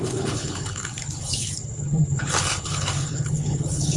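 A stream of water pouring into a metal pot that already holds water and soaking lentils, splashing on the surface.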